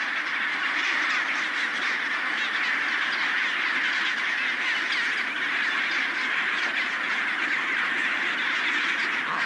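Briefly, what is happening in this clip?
A large chinstrap penguin colony calling, many birds at once in a dense, steady din.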